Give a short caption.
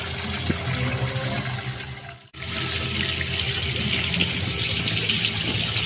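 Steady splashing and rushing of water from an outdoor tiered fountain falling into its basin.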